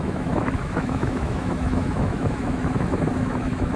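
Fishing boat under way at sea: a steady low engine hum under water rushing and splashing past the hull, with wind buffeting the microphone.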